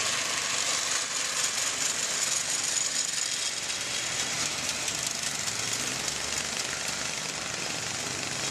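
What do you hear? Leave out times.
Gardener's motor-driven mowing machine running steadily with a loud, rattling clatter.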